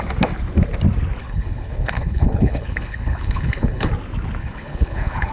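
Wind rumbling on the microphone aboard a fishing kayak, with irregular knocks and thumps on the kayak and its gear as a big red snapper is handled at its side.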